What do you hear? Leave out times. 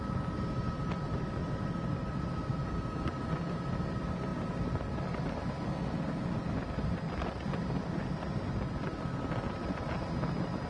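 Helicopter in flight heard from inside the cabin: a steady, loud drone of rotor and engine with a steady high whine over it.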